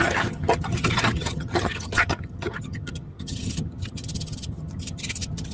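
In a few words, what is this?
scraping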